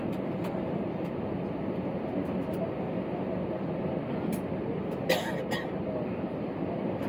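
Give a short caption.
Steady cabin drone inside an Airbus A320neo being pushed back from the gate.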